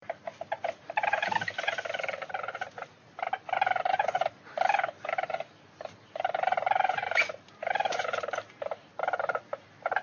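Least weasel chattering: rapid trilled calls in short bursts of up to about a second, separated by brief pauses and a few clicks.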